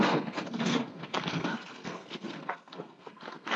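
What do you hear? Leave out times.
A church congregation getting up from wooden pews: shuffling feet, rustling clothes and scattered knocks.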